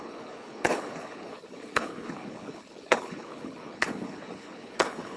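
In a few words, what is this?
fireworks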